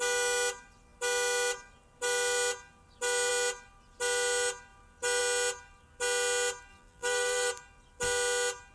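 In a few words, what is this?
car alarm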